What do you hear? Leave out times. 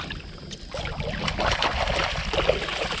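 Hooked speckled trout thrashing and splashing at the water's surface beside a kayak as it is led to the landing net, in irregular bursts.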